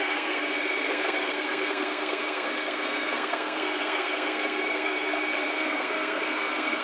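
Fellow Opus electric burr grinder, with 40 mm stainless steel burrs, grinding a 16 g dose of espresso beans at a fine setting: a steady motor whir with a constant pitch.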